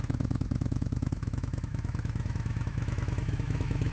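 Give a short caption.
Indian motorcycle V-twin running through its stock S&S exhaust with part of the baffle cut out to free the flow and make it louder.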